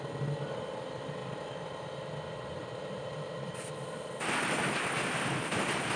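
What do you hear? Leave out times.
Compressed-air blow gun hissing in bursts as CVT parts of a scooter are blown clean of cleaning gasoline.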